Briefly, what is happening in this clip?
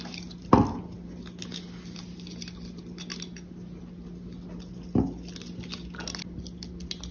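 Gray squirrel chewing on a plastic drinking straw: scattered small crunches and sharp clicks at irregular intervals, over a steady low hum.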